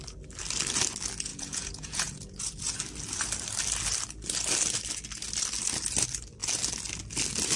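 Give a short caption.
Plastic packaging crinkling and rustling as it is pulled off fan parts by hand, with sharp crackles and tearing-like rips. It is dense for most of the time.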